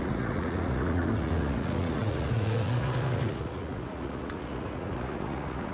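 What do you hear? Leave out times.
Car traffic on a snowy street.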